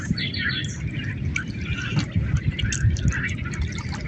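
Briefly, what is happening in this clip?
Shallow lake water lapping and trickling against a pebble shore, a steady fluttering wash with scattered small splashes and a low rumble underneath.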